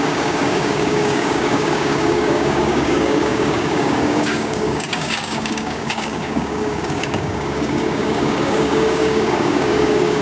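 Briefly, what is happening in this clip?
Heavy diesel machinery running steadily.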